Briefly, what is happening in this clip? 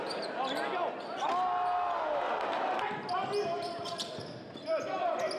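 Live game sound in a gym: a basketball dribbling on the hardwood court amid the indistinct voices and shouts of players and spectators, echoing in the hall.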